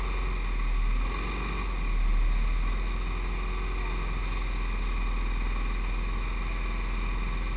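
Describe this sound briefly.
Indoor go-karts heard from on board: a steady motor hum while the karts wait in line.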